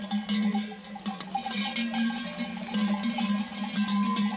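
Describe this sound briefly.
Many bells on a walking flock of sheep and goats clanging together without pause, a steady jangle of many different pitches.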